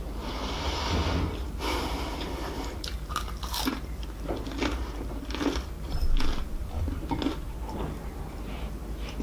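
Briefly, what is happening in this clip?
Close-up chewing and crunching of breaded, fried fast food, with scattered small bites and mouth clicks.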